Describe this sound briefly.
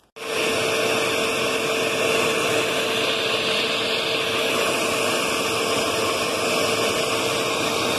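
Electric mixer running steadily while whipping a batch of body butter, a loud even whir with a steady hum.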